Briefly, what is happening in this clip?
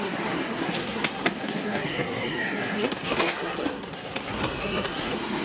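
Automated side-loader garbage truck picking up carts: the diesel engine revs up and down with each cycle of the hydraulic arm, giving repeated rising-and-falling whines, with clanks of carts and the arm throughout.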